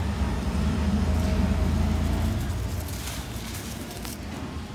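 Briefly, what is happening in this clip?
Dry red dirt clods crunching and crumbling in a hand, heard as faint scattered crackles.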